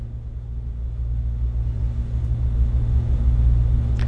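Steady low hum of room background noise, with no speech, slowly growing louder.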